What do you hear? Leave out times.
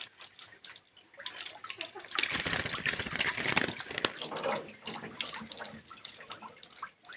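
Water splashing, sloshing and dripping in a plastic basin as a lory is dipped and washed with water from a garden hose, with scattered drips and a few sharp knocks.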